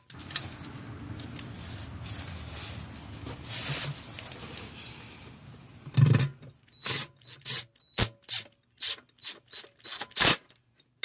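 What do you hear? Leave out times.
Hand work on an engine's oil pan: bolts and hand tools scraping, rubbing and clicking against metal in irregular short bursts with pauses.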